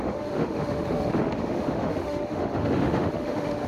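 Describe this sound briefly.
Motorcycle engine running at a steady speed while riding, with wind rushing over the microphone.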